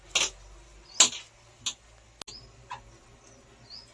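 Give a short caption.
Wet window glass on a JCB 3DX backhoe loader cab squeaking under a hand wipe.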